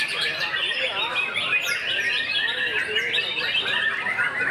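Many caged white-rumped shamas singing at once: a dense, unbroken chorus of quick, overlapping phrases that rise and fall in pitch.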